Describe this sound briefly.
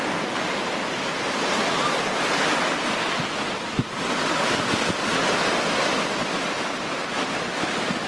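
Sea surf washing onto a beach, a steady rush of noise that swells and eases slowly with the waves, with some wind on the microphone.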